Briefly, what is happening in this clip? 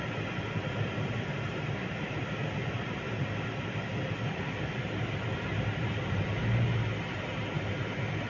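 Steady rumble and hiss of a slow-moving vehicle's engine and tyres heard from inside its cabin.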